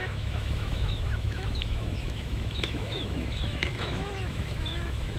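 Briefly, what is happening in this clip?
Hot oil sizzling as fritters deep-fry in a clay pot, with a few sharp pops. Birds call again and again throughout in short chirps.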